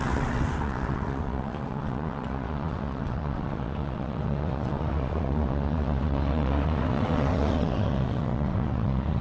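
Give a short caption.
Road traffic passing on a highway bridge.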